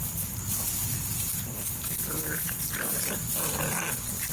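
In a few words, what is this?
puppy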